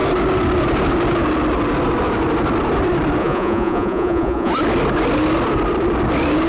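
1:10 scale RC buggy driving hard, heard from a camera mounted on the car itself: its motor's pitch rises and falls again and again with the throttle over loud, rough running noise. About four seconds in, the high end drops away briefly before a quick rise in pitch.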